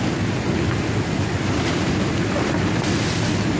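Rustling and swishing of a bundle of abaca suckers, stalks and leaves brushing together, as it is carried and set down on the ground. Under it runs a steady rushing noise, heaviest around 2 s, 3 s and near the end.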